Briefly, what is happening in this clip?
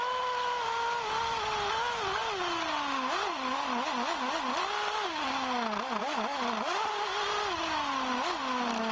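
Novarossi nitro engine of a Kyosho Inferno MP9 TKi3 1/8-scale buggy, heard on board, revving hard and dropping repeatedly as the car laps, the pitch falling off under braking and climbing again on each straight.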